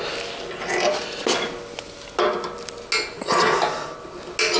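Steel welding clamps being set on the press brake's steel bed and screwed tight: a string of sharp metal clinks and knocks, some ringing briefly, with scraping between them.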